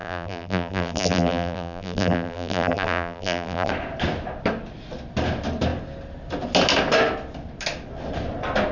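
Table football (foosball) in fast play: a quick, uneven run of sharp knocks and clacks as the figures strike the ball and the rods bang against the table, with loud hits about a second in and near seven seconds.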